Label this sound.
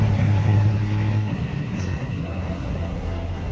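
truck engine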